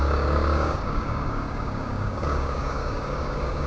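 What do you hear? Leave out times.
Yamaha Lander 250 motorcycle's single-cylinder engine heard from a helmet-mounted camera.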